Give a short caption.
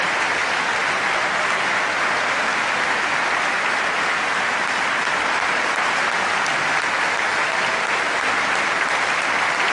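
Large concert-hall audience applauding, a steady even wash of clapping.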